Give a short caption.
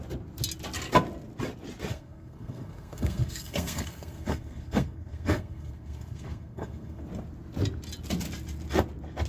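Irregular scraping and knocking as caked, spoiled corn is cleared by hand from the bottom of a grain dryer. A faint steady hum runs underneath.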